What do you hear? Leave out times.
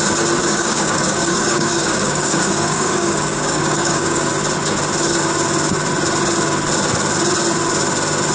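Awful noise from a busted laptop.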